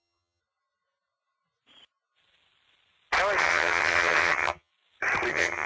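Recorded air traffic control radio: near silence, a short click about two seconds in and a faint hiss, then from about three seconds a loud, noisy radio voice transmission that breaks off briefly and comes back.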